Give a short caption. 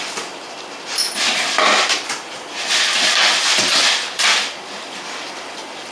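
A dog's tube toy clattering, knocking and rolling on a lino floor as a German shepherd noses and paws it about, in bursts of rattling knocks with quieter stretches between.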